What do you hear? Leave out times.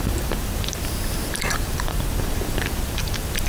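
Close-miked mouth sounds of a hard lollipop being sucked and licked: irregular wet smacks and small clicks of the candy against lips and teeth.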